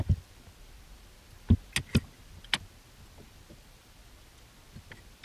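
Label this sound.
center finder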